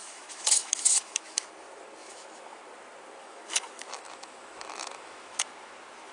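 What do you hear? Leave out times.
Camera handling noise.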